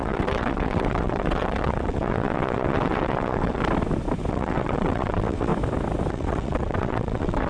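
Loud wind buffeting the microphone held out of a moving train's carriage window, over the train's running noise.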